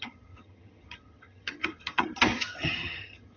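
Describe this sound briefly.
Metal key working in a Hikson H.T. interlock key switch: scattered sharp metallic clicks as the key is inserted and turned.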